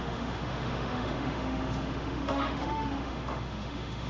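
Steady road-traffic noise, with a faint held hum through the middle and a short click about two and a half seconds in.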